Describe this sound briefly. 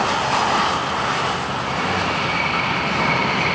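Embraer E190 airliner's twin General Electric CF34-10E turbofan engines on approach and landing. A steady jet rumble builds as the aircraft passes close, with a high whine running over it.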